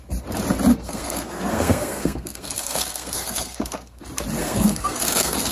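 Plastic bag crinkling and cardboard rustling as an RC truck wrapped in plastic is slid out of its cardboard box, with a brief lull about three and a half seconds in.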